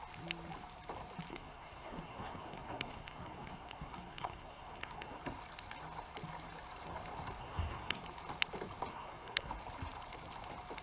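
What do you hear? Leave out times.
Underwater ambience picked up through a GoPro's housing on a reef 80 feet down: a faint hiss scattered with sharp clicks, over a faint steady hum and a low pulsing drone that comes and goes.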